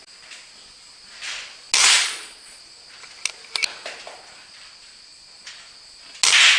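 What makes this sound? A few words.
air rifle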